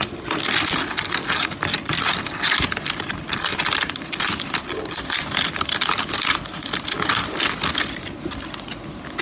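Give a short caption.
Plastic strapping band strips clicking and scraping against each other as they are woven over and under by hand: an irregular run of soft clicks and rustles.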